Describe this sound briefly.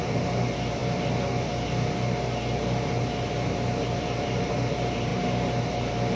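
A workshop machine running steadily, a constant motor hum with a steady whine on top.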